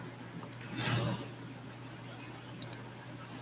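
Two quiet computer mouse clicks, about two seconds apart, each a quick double tick of the button going down and coming up, against near silence.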